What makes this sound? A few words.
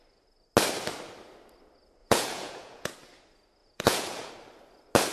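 fireworks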